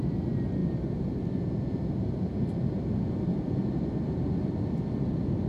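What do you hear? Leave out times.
General Electric CF6 turbofan engines of an Airbus A330-300 at climb thrust just after takeoff, heard inside the cabin as a steady low roar with a thin whine.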